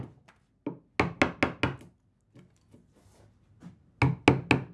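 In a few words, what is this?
carving gouge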